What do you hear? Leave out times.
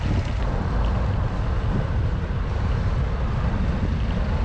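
Wind buffeting the microphone of a camera riding along on a moving bicycle: a loud, steady low rumble.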